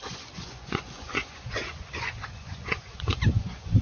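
A dog breathing hard in short, repeated huffs, about two a second, with a few low rumbles around the middle.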